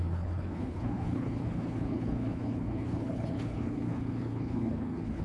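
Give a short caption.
Scania DC9 nine-litre six-cylinder diesel engine of a Scania K94UB city bus running under way, heard inside the passenger cabin as a steady hum with road noise.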